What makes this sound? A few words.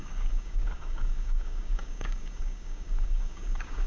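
fish splashing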